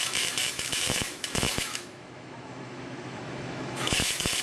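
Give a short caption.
Chicago Electric 90-amp flux-core wire welder tack-welding a small split in a steel mower deck.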